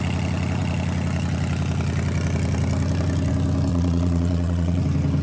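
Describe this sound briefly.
2014 Ford Coyote 5.0 L V8 on its first start, running through open exhaust manifolds.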